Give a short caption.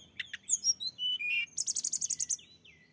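Male hill blue flycatcher (tledekan gunung) singing nonstop: long runs of high, quick whistled phrases with rising and falling glides and rapid trills, broken only by brief pauses.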